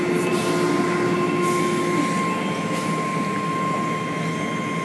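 Automatic car wash tunnel machinery running: a steady mechanical drone with a constant whine, and a few brief hisses, like spray or air, at about half a second, just under two seconds and three seconds in.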